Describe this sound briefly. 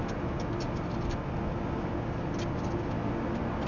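Light metal clicks and ticks as a Knox Nut security skewer's nut is tightened on a bicycle's rear axle with its key and an Allen key.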